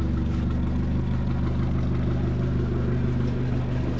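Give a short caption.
Suzuki truck's carburetted engine idling steadily with a low, even rumble.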